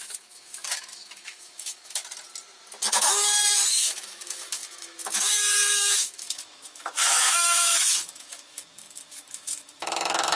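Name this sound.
drill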